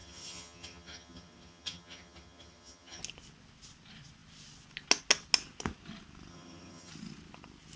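Korat cat purring steadily as she is stroked. A quick run of four sharp clicks comes about four and a half seconds in.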